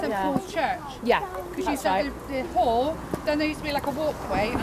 Efford Walk Two: Efford library - Efford library
Plymouth, UK